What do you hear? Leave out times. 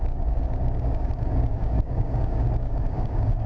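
Steady low rumble of engine and road noise inside the cab of a 1995 Chevrolet C/K 1500 pickup driving along a road.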